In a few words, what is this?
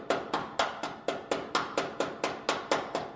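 hammer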